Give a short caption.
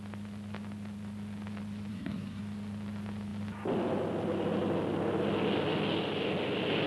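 Steady low hum with scattered clicks from an old film soundtrack.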